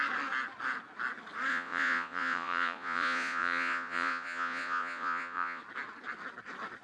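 A large flock of domestic ducks and geese calling together: a dense chorus of overlapping honks and quacks, several calls a second without a break.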